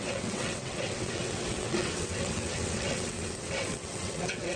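Sliced onions frying in hot oil in a large aluminium kadai, sizzling steadily, while a long metal ladle stirs and scrapes through them.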